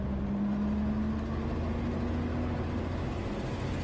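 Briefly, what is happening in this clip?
Cab-interior sound of an M936A2 military wrecker's Cummins 6CTA8.3 turbo-diesel pulling the truck down a road.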